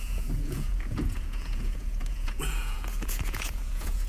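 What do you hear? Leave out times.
Truck driving slowly over a rough, washed-out dirt track.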